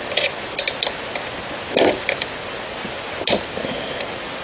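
Scattered clicks and knocks of hands handling chainsaw parts while the carburetor's rubber sealing collar is worked into place. A few small sharp taps come in the first second, a louder knock about two seconds in, and another about three and a half seconds in.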